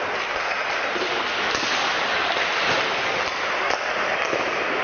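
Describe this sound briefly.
Ice hockey game ambience in a rink: a steady wash of arena noise with indistinct voices, broken by frequent sharp clacks of sticks and puck and knocks against the boards.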